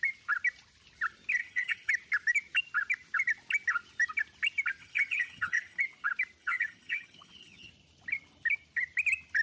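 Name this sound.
songbird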